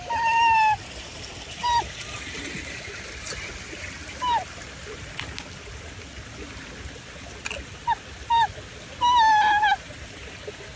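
A series of short, high animal calls, most dropping in pitch at the end, with longer drawn-out calls near the start and near the end and a quick pair a little before the last. Two sharp clicks come close together about halfway through.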